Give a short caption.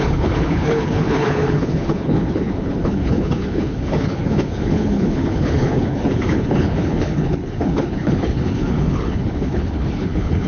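Freight train cars (covered hoppers, tank cars and boxcars) rolling past, a steady, loud rumble of steel wheels on the rails.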